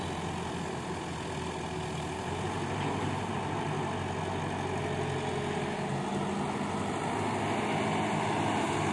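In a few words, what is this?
excavator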